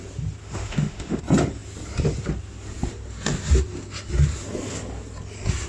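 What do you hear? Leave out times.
Irregular bumps, knocks and rubbing from a phone being handled close to the microphone as a child shifts about in a cramped hiding place, over a faint low hum.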